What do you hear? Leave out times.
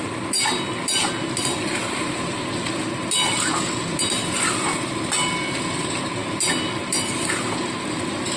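Flat metal spatula stirring in an aluminium kadai, scraping and clinking against the pan about a dozen times at irregular intervals.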